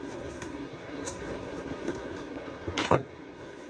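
A knife blade scraping and slicing along the tape and cardboard of a shipping box, with faint clicks, then one sharp knock about three seconds in as the box or blade is handled.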